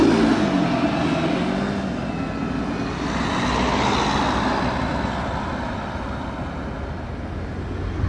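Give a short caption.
Tram running on its track: a faint rising motor whine as it pulls away.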